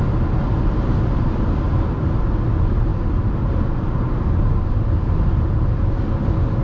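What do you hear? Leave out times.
Steady low road and tyre rumble heard inside the cabin of a 2021 Toyota RAV4 SUV on the move.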